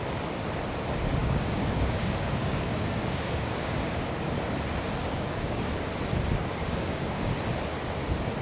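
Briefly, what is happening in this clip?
Gusty wind on the microphone over the steady rush of a rough sea and surf.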